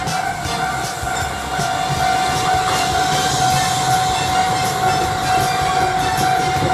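Tobu 6050-series electric train running into the station and past close by, wheels clicking over the rails, getting louder about one and a half seconds in as the cars reach the platform. A steady high tone sounds throughout.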